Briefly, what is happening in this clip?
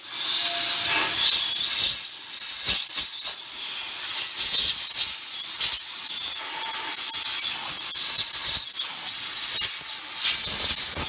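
Compressed air hissing from a pneumatic air blow gun at the rear differential. It comes in several short blasts.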